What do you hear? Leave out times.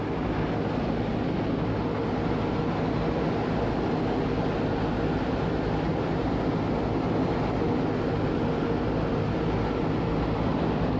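Steady drone of a Boeing B-17 bomber's four Wright R-1820 Cyclone radial engines in cruise, heard from inside the aircraft, with a constant low hum of engine tones under a thick rush of noise.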